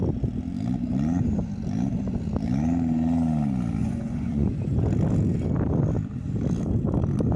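Off-road buggy's engine revving in repeated rising-and-falling surges as it claws up a steep dirt climb, then running hard with a rougher, noisier sound over the last few seconds.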